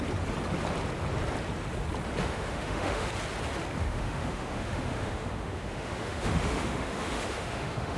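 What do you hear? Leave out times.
Ocean surf washing continuously onto the shore.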